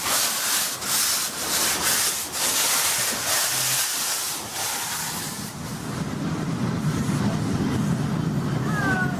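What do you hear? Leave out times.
ČSD class 498.1 "Albatros" steam locomotive 498.104 blowing steam out of its open cylinder drain cocks with a loud steady hiss as it starts the train.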